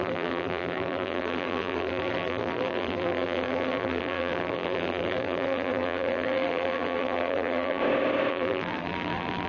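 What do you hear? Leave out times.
Several racing kart engines running at race speed, their pitches rising and falling as the karts accelerate and lift off through the corners.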